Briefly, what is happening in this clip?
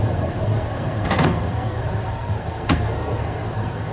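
Düwag GT6Z tram running with a steady low rumble.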